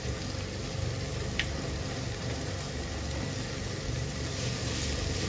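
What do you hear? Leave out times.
Bean sprouts sizzling in oil in a nonstick frying pan as they are stir-fried and turned with tongs. A handful of sharp clicks come from the tongs striking the pan.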